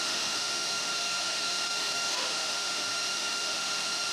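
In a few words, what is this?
electric motor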